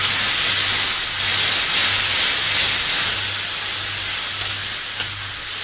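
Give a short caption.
Tamarind paste hitting hot oil with fried onions and spices in a kadhai.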